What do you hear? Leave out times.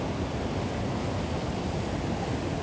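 Steady rushing of river water over rock, an even unbroken noise.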